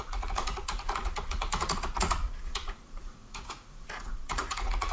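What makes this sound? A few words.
computer keyboard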